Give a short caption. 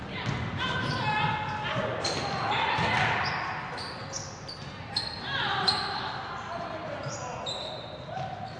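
Live basketball game sound in an echoing gym: a ball bouncing on the hardwood, sneakers squeaking in short, high-pitched chirps, and players and coaches calling out.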